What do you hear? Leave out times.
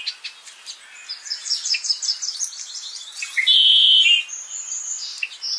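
Several songbirds singing and calling.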